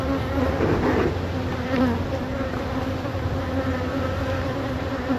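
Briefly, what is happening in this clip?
Honey bees buzzing around an open hive frame: a steady, even hum with no break.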